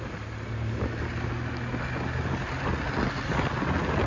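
Heavy wind noise on a phone microphone moving at speed through traffic, over a steady low engine drone.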